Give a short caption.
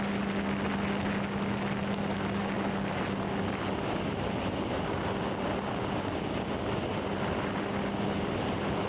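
RC Super Cub model plane's motor and propeller heard from the onboard camera: a steady drone over loud wind rush.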